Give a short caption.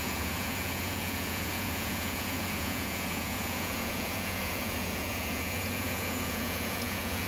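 Railway track renewal train's heavy machinery and diesel engines running steadily: a loud, even low hum with a wash of mechanical noise over it.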